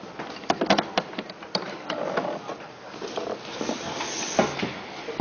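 Irregular knocks and clicks from a handmade sewing machine with a hollow paper-box body as it is handled and lifted to be turned over, with a brief scraping hiss about three and a half seconds in.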